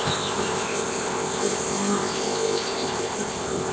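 Honeybees buzzing at an open hive: a steady hum of many bees.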